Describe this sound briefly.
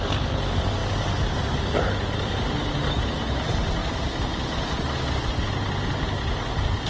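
Heavy vehicle engine running steadily.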